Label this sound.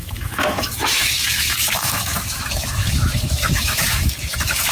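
garden hose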